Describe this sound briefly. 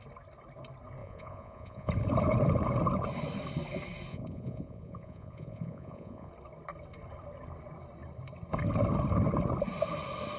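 Scuba regulator exhaust bubbles underwater: a diver's breathing.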